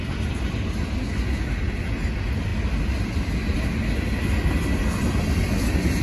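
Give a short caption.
Freight train of covered hopper cars and a tank car rolling past at close range: a steady rumble of steel wheels on the rails.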